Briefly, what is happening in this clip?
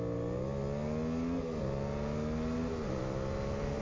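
Yamaha MT-07's parallel-twin engine, fitted with an open SC Project exhaust, under hard acceleration.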